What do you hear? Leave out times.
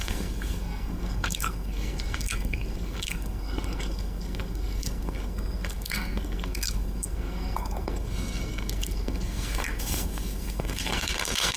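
Close-miked chewing of a caramel chew, heard as sparse sharp mouth clicks.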